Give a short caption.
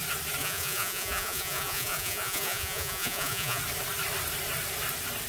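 Minced lemongrass frying in hot oil in a pan, sizzling steadily.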